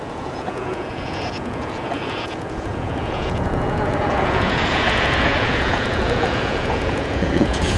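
A passing vehicle: its noise swells from about two and a half seconds in and is loudest a little past the middle, over a background of voices.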